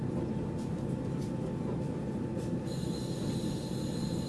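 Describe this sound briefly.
KiHa 40 diesel railcar running, heard from inside the car: a steady rumble of engine and wheels.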